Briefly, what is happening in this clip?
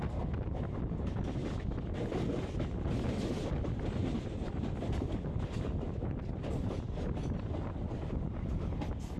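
Rake of BCNA covered freight wagons passing close alongside a moving electric suburban train: a loud, steady rushing rattle with dense clattering of wheels over rail joints, heard from the train's open doorway.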